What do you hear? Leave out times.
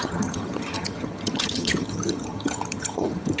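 Close-up eating sounds of cooked hermit crab being bitten and chewed.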